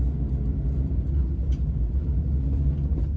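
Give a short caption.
Low engine and road rumble heard from inside the cab of a moving truck.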